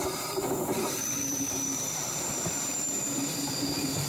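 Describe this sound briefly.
Diesel multiple-unit passenger train passing close by at slow speed, its steel wheels squealing on the rails in high, steady tones that shift pitch and come and go. Under the squeal are the hum of the diesel railcars' engines and the rumble and clack of the wheels on the track.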